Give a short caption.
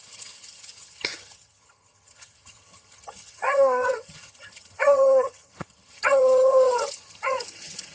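A beagle-type hound baying in long, wavering bawls.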